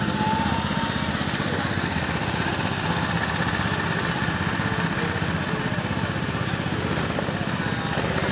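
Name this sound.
street traffic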